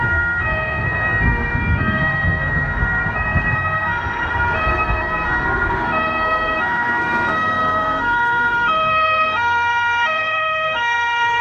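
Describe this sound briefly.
German emergency-vehicle two-tone sirens (Martinshorn) sounding their alternating high-low notes, over a low vehicle rumble.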